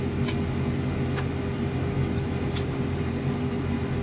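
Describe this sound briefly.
Steady low hum of a running kitchen appliance.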